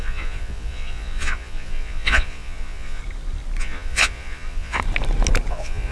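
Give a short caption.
Lagoon water lapping and sloshing against a waterproof camera housing held at the surface, heard as a steady low muffled rumble. About fifteen sharp clicks and knocks are scattered irregularly through it.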